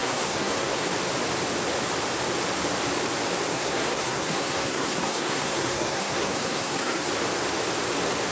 Königsheide, Südostallee, Berlin - ground water treatment plant
close up of the ground water treatment plant (Grundwasseraufbereitungsanlage) in Königsheide forest. Since a few years ground water quality gets worse because of the contamination of former industrial plants in surrounding areas. Extensive prevention infrastructure has been installed and must be operated permanently.
(Tascam DR-100 MKIII, Superlux SL502 ORTF)